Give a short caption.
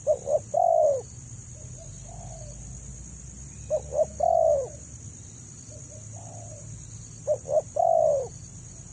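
Spotted dove (tekukur) cooing.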